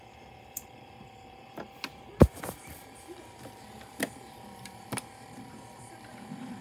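Scattered clicks and knocks as a hand handles the cables and switches around a disco-ball light, with one heavy thump about two seconds in, over a faint steady hum.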